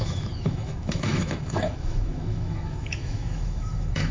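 Plastic clicks and knocks as the lid of a food processor's chopper bowl is worked off and handled, with a sharp knock about a second in and another near the end.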